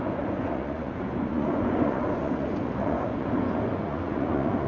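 Embraer KC-390 in a banking display pass, its twin IAE V2500 turbofan engines making a steady jet rumble that rises and falls slightly in loudness.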